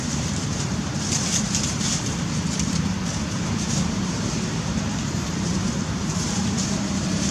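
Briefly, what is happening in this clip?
Steady outdoor ambience.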